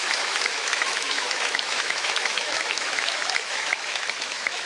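Audience applause: many people clapping together at once, easing slightly near the end.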